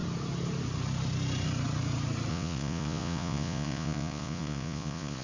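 Road traffic: a motor vehicle's engine running as it passes, a steady low hum that swells slightly in the middle and eases off toward the end.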